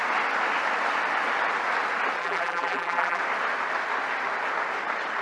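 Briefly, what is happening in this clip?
Large audience applauding steadily.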